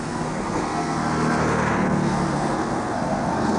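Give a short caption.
Road traffic: a steady rush of noise with vehicles passing.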